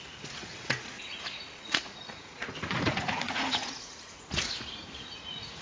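Mountain bike ridden hard down a dirt trail: sharp rattling clicks from the bike, then tyres scrubbing through dry leaves and dirt, and one heavy thud about four and a half seconds in as it lands off a jump. Birds chirp faintly throughout.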